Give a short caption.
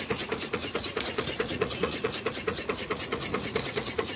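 A boat engine running with a fast, even beat.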